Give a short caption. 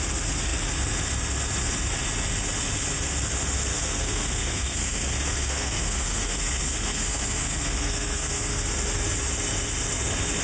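Butler Newall CNC strut grinder running: the grinding wheel working a shaft turning in the chuck. A steady hiss over a low rumble, unchanging throughout.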